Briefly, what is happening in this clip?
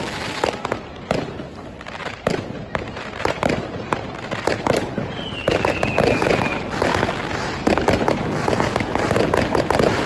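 Fireworks and firecrackers going off in rapid succession.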